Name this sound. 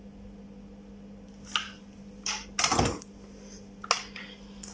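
bulb holders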